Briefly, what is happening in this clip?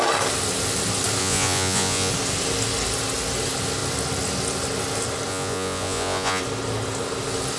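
Cubed potatoes deep-frying in hot oil in a steel pan, a steady sizzle, as the golden-brown batch is scooped out with a wire strainer.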